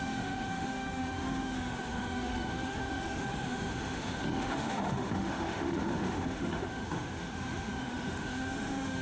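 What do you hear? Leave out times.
Volvo crawler excavator's diesel engine running under working load, its pitch rising and falling as the hydraulics move, with a steady high whine.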